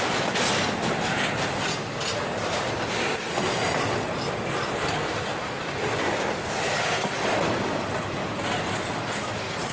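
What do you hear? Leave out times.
Intermodal container cars of a freight train rolling steadily past close by: wheels running on the rails with a constant clicking over the rail joints and brief high-pitched wheel squeals now and then.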